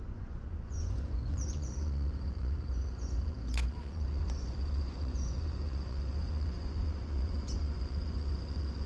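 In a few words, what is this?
birds and traffic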